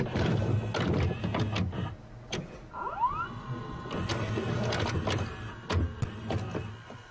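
VCR tape transport mechanism: a run of clicks and clunks over a low motor hum, with a short rising whine about three seconds in, as the deck goes from stop into play.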